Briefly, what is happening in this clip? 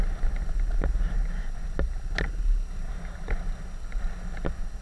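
Small trail motorcycles riding over a rutted dirt track: a steady engine and wind rumble, with frequent sharp knocks and rattles as the bike goes over bumps.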